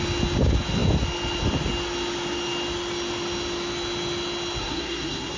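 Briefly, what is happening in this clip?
Industrial dust extractor vacuum and a concrete floor grinder running together, with a steady motor whine over a rushing airflow.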